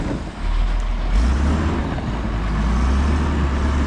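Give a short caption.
Case crawler dozer's diesel engine working under changing load as it pushes soil and brush.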